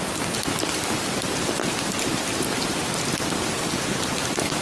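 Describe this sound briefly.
Wood campfire of split logs burning, irregular sharp crackles and pops scattered over a soft steady hiss.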